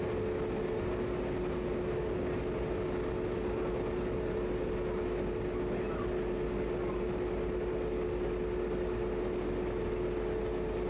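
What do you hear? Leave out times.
Bombardier Innovia APM 256 rubber-tyred people-mover train running at speed, heard from inside the front car.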